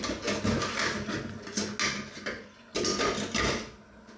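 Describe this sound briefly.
Metal bowls and dishes clattering and clinking as they are handled in a kitchen sink.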